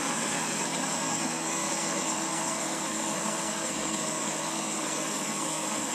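Imarflex countertop blender running steadily at speed 1, blending milk with crushed ice and buko pandan powder.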